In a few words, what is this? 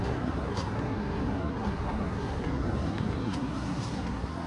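traffic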